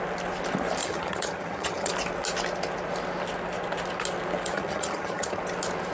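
Wire whisk stirring thick mashed potato in a stainless steel saucepan, its wires clicking and tapping irregularly against the pan. A steady low hum runs underneath.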